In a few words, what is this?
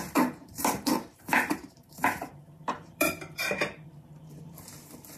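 knife chopping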